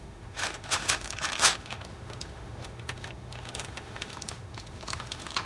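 M&M candies poured from a crinkling paper candy bag into a hand: a short run of rattling, crinkly bursts about a second in, then scattered small clicks and rustles as the handful is eaten.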